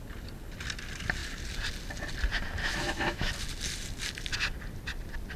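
Downhill mountain bike rolling down a rocky trail over dry leaves and loose stones, crackling and rustling with small clicks and rattles. It builds from about a second in.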